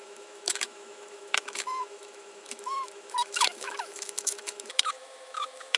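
Hands handling a wooden dowel and a sheet of wet-or-dry sandpaper on a cluttered wooden workbench: a series of small clicks and taps with paper crinkling and a few brief squeaks. Under it runs a faint steady hum that steps up in pitch about five seconds in.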